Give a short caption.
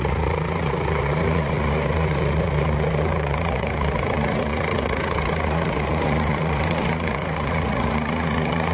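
Police helicopter flying in low and descending to land, its rotors and turbine making a loud, steady beating noise.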